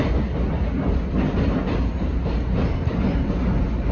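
Keisei 3100-series electric train running, heard from inside the front cab: a steady low rumble with wheels clacking over the points and rail joints.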